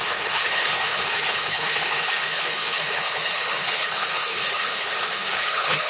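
Husqvarna Power Axe 350i battery chainsaw running at full speed in turbo mode: a steady, even electric-motor whine with chain noise. Near the end its pitch starts to fall as the saw winds down.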